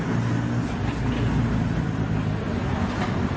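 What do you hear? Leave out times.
Steady street traffic rumble with a vehicle engine running, and a few light clicks over it.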